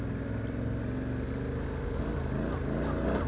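Yamaha Ténéré 700's parallel-twin engine running steadily under load while riding a rough dirt track, its revs rising a little near the end.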